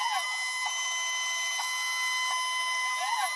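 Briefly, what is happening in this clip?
CNC milling machine spindle running with an end mill cutting profiles out of a metal sheet: a steady high-pitched whine made of several tones.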